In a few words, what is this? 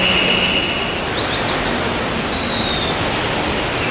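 bird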